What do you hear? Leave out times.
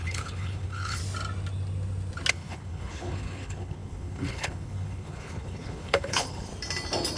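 Caulk gun being worked: scattered sharp clicks from its trigger and plunger, and handling noise.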